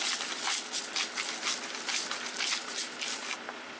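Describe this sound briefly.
Thick spinach-and-rice mixture cooking in a nonstick pan and being stirred with a wooden spoon.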